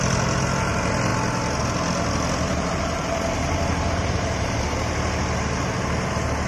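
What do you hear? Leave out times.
Diesel engines of farm tractors running steadily as they pull trailers heavily loaded with sugarcane.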